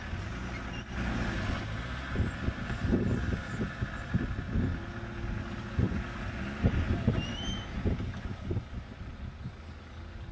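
Off-road 4x4 engine running, with a steady low rumble broken by irregular low thumps.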